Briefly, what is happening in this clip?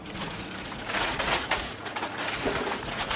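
Paper bags and food wrappers crinkling and crackling as takeaway food is unpacked, with sharp clicks of plastic containers and lids.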